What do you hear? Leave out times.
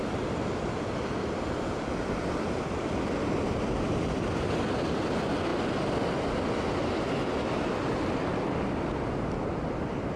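Ocean surf on a sandy beach: shallow foam washing in and draining back over the sand, with waves breaking offshore.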